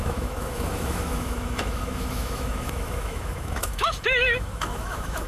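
Harley-Davidson Low Rider ST's Milwaukee-Eight 117 V-twin idling with a steady low rumble, with other motorcycles running nearby. About four seconds in, a short high-pitched wavering call cuts through for about a second.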